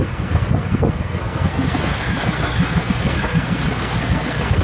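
Off-road vehicle driving through deep water: a low engine rumble with water sloshing, and wind buffeting the microphone. A few thumps come in the first second or so.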